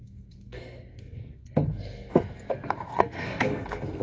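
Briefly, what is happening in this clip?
Irregular rubbing and scattered light knocks and clicks of a cable being pulled and handled against a wooden door frame and wall.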